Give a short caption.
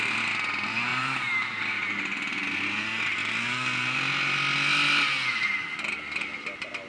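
Engine of a lure-coursing machine running and dragging the lure line, its pitch rising and falling several times.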